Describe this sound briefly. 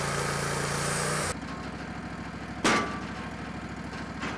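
Wood-Mizer LT15 Wide band sawmill running and sawing through a cant, a loud steady engine and blade noise.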